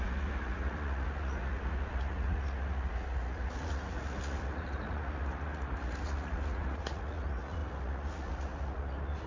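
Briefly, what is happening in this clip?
Tent poles and tent fabric being handled, with a few sharp clicks as shock-corded pole sections snap together, over a steady low rumble.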